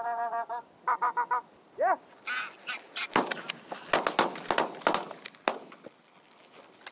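Greylag geese honking overhead in a flock, then, about three and a half seconds in, a quick run of about eight loud shotgun shots over roughly two seconds.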